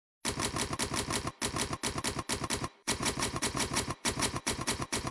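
Manual typewriter keys striking in a fast, even run of clicks, about six a second, in short groups with brief pauses between words. It starts about half a second in.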